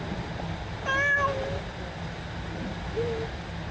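A domestic cat meows once: a single short, wavering meow about a second in.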